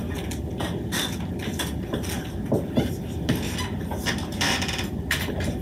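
Dry-erase marker writing on a whiteboard in short strokes, with a few faint knocks about halfway through, over quiet classroom room tone.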